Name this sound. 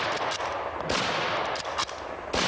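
rifle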